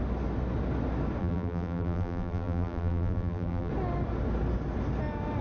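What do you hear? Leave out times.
Car driving, heard from inside the cabin: a steady low rumble of engine and road noise.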